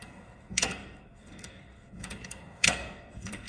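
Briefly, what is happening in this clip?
A key being fumbled in a door-knob lock: the key and its tag rattle and scrape in the cylinder.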